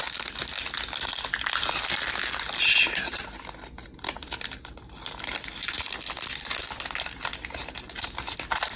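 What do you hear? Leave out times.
Hands handling a stack of trading cards and their pack wrappers, rustling and shuffling in irregular bursts with scattered sharp clicks.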